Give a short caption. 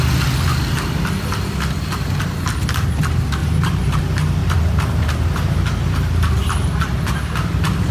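A horse's hooves clip-clop on the paved street as a horse-drawn kalesa rolls along over a steady low rumble.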